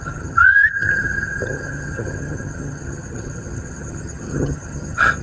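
Insects, likely crickets, trilling steadily and high-pitched in the background. About half a second in comes a short, loud, rising squeak that holds its pitch briefly, and a low thump sounds near the end.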